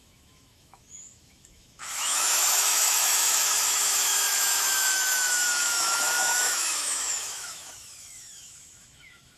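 Corded electric drill boring into a wooden board: the motor starts suddenly about two seconds in, runs with a steady whine for about five seconds, then is released and spins down, its pitch falling as it fades.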